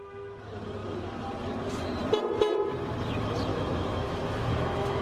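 Bus terminal street noise fading in: vehicle engines rumble steadily and horns toot, one horn sounding at the start and a quick burst of sharp toots about two and a half seconds in.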